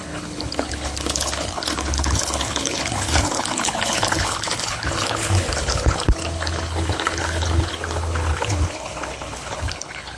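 Water trickling steadily into a small garden pond, with two sharp clicks close together about five and a half seconds in.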